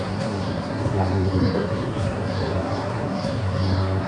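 A small bird chirping over and over: short, high, falling chirps, about two a second, over a faint steady hum.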